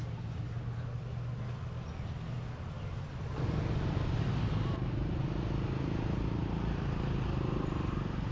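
Street traffic with motor scooters passing close by; the low engine rumble gets clearly louder about three seconds in and holds.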